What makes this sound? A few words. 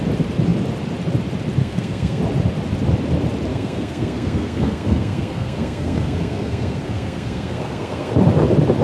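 thunderstorm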